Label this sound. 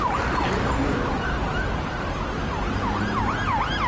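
siren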